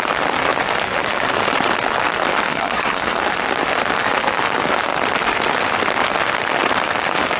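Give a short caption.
Heavy rain pouring down steadily, a dense patter of drops hitting hard surfaces.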